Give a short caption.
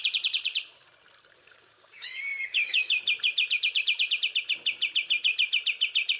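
Kapas tembak bird singing.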